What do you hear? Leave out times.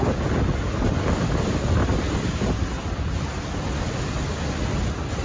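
Steady rushing of a large waterfall in heavy flow, with wind buffeting the microphone.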